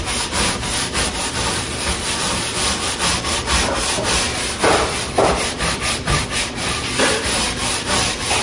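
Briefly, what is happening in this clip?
Stiff-bristled brush scrubbing back and forth on a textured non-skid boat deck, working in adhesive remover to loosen spray-adhesive residue.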